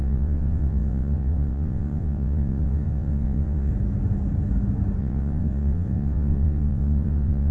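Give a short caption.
Steady low rumble with a constant hum underneath, the onboard machinery noise of a container ship under way, unchanging throughout.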